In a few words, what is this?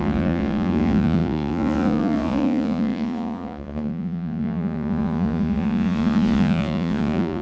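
race car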